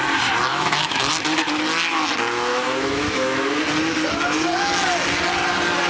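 A car doing smoky donuts: its engine is held at high revs, the note wavering up and down, while the spinning tyres squeal on the tarmac.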